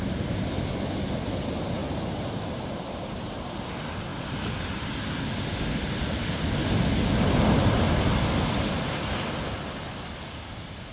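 Ocean surf breaking and washing up a sandy beach. It swells to its loudest as a wave crashes about seven seconds in, then eases.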